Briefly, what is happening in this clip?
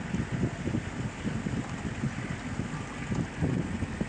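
Wind buffeting the phone's microphone: a loud, uneven low rumble.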